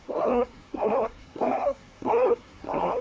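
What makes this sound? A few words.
guinea pig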